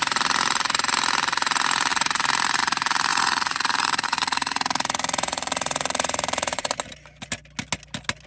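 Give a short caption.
Jackhammer chiselling into rock around geodes, running steadily for a long stretch.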